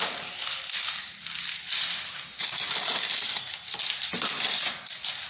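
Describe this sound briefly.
Crumpled paper packing rustling and crinkling in irregular bursts as it is pulled out of a cardboard box, with the box's cardboard flaps being handled.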